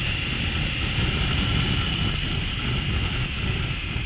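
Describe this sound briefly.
Triumph Tiger 900 motorcycle under way: heavy wind rush on the microphone over the engine's note, which drifts slowly up and down in pitch as the speed changes.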